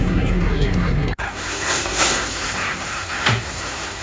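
Dog panting, with soft, breathy puffs; the sound changes abruptly about one and a half seconds in.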